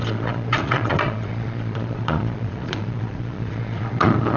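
Small clicks and taps of plastic parts as a camera module is worked loose and lifted out of the corner of a SMART Board interactive whiteboard frame, with one louder knock about four seconds in, over a low steady hum.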